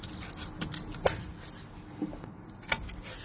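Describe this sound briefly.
Hand fitting the wiring-harness connector onto a 2018 Ford F450's ABS module: a few sharp plastic clicks with light scraping and handling as the plug is worked into place.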